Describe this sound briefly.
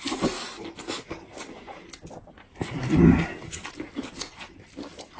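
Two people slurping noodles and chewing loudly, in repeated bursts of wet sucking slurps and mouth smacks.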